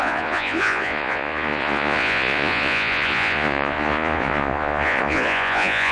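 Fire hose spraying a jet of water, a steady hiss, with a hubbub of voices over it.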